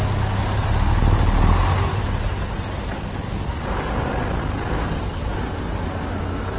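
Low, steady engine rumble of a motor vehicle, loudest about a second in and then easing off to a quieter background rumble.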